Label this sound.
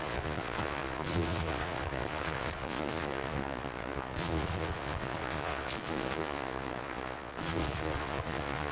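fireworks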